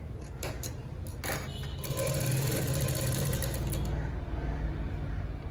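A full-size black 'umbrella' straight-stitch sewing machine stitching through thin fabric. A few light clicks come first, then the machine's fast, even rattle starts about two seconds in and eases off toward the end.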